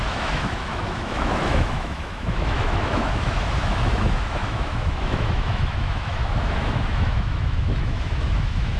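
Water rushing and splashing under an inner tube sliding down a waterslide, with steady wind buffeting the microphone. There is a brief lull about one and a half seconds in.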